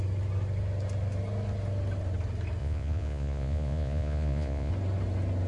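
Vehicle engine running at a steady speed while driving, a constant low hum.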